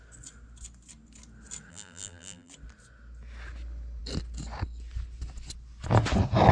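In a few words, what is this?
electric drill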